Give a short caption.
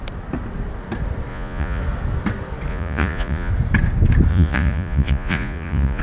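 Skyrunner jumping stilts striking paving stones as the wearer bounds along.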